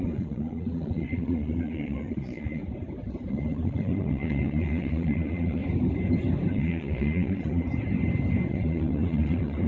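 Steady rumble and rush of a Tokaido Shinkansen train running at speed, heard inside the passenger cabin, with a thin steady high tone above it.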